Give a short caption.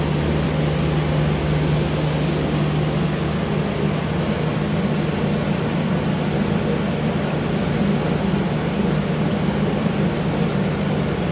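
Eheim 350 canister filter running on the tub.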